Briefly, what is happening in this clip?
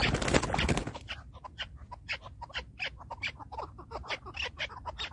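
Chukar partridges calling: a long run of fast, repeated notes.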